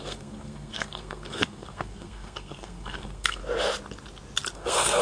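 Close-miked mouth sounds of chewing a mouthful of instant noodles: soft wet chewing with scattered small clicks, and two louder, short wet mouth noises, one near the middle and one about five seconds in.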